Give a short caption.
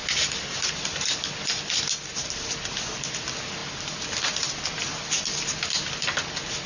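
Origami paper rustling and crackling as it is folded and creased by hand, in irregular crisp bursts, with fingers rubbing along the folds to press them flat.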